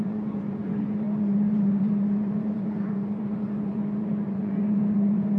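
Scania K230UB single-deck bus running, heard from inside the passenger cabin: a steady, unbroken hum with a noisy drone under it.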